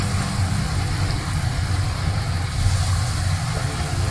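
Breaded chicken nuggets sizzling in hot oil in a wok, just added to the pan, over a steady low rumble.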